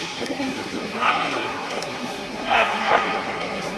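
A small dog yapping: one sharp yap a little over a second in, then two more in quick succession near three seconds, over a background of crowd chatter.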